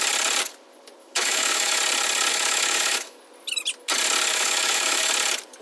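Starter cranking the air-cooled VW flat-four engine three times, each try lasting under two seconds and stopping abruptly without the engine catching.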